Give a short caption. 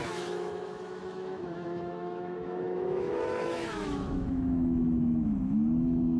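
600-class supersport motorcycles on a race track.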